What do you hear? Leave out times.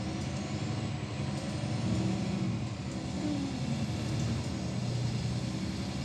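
The MAN D2866 inline-six turbodiesel of a MAN NL263 city bus, heard from inside the passenger cabin.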